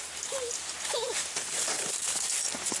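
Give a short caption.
Footsteps crunching in snow.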